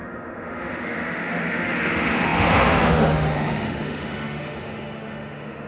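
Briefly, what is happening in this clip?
A road vehicle driving past.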